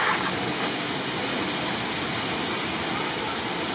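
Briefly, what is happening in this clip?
Steady outdoor background hiss.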